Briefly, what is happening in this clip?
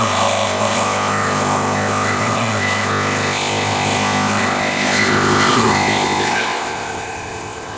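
Gas backpack leaf blower engine running steadily at high speed, a constant drone broken by three brief dropouts.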